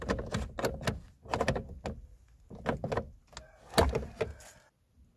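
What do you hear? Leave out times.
Hard plastic and small metal parts clicking and rattling as the headlight range control switch is fitted back into the plastic dashboard trim panel by hand.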